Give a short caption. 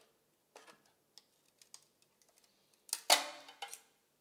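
Flathead screwdriver prying at a shower valve's handle and plastic adapter: scattered small clicks and scrapes of metal on metal and plastic.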